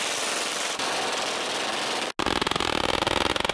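PPSh-41 submachine guns firing full-auto bursts of 7.62×25mm Tokarev, a very fast, continuous rattle of shots. A long burst breaks off abruptly about two seconds in, and another rapid burst follows, stopping shortly before the end.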